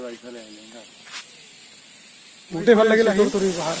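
A man talking, over a steady hiss; the voice and hiss get louder about two and a half seconds in.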